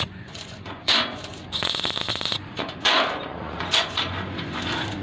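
Stick (arc) welding: short bursts of crackling, hissing arc, each under a second, as small steel brackets are tack-welded onto a steel tube frame, with two sharp cracks in between.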